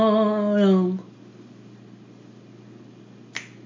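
A woman singing unaccompanied, holding a long note with vibrato that ends about a second in, then one sharp click near the end.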